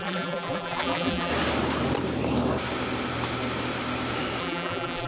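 Electric blowers running steadily with a rushing whir and a low hum that sets in about half a second in; a single sharp click about one and a half seconds in.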